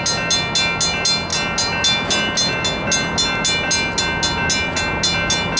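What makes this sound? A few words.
crossing bell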